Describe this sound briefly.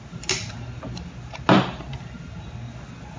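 Small plastic and metal parts clicking as copper contacts are fitted into the white plastic housing of a Kärcher K2 pressure washer's trigger switch.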